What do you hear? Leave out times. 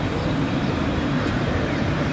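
Alstom Citadis tram passing close by on grassed track.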